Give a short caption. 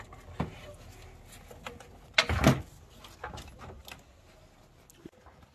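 Plastic intake plenum of a 3.6 V6 being worked loose and lifted off the engine: scattered clicks and knocks of plastic and hoses.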